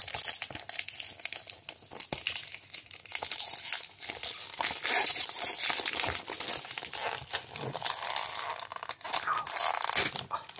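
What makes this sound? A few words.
plastic wrap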